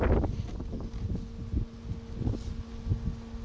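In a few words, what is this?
beehive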